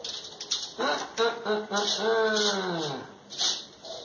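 Fingers scratching and rustling through dry wheat bran on a screen sieve while mealworms are sorted out of it. In the middle a person's voice gives a drawn-out wordless sound that falls in pitch.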